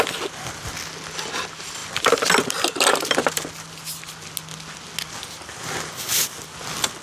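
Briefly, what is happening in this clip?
Paper rustling and crinkling with scattered light clicks as hands handle craft materials and tools on a kraft-paper-covered worktable.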